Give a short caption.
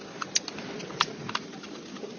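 Small parts of a spinning fishing reel being handled during reassembly.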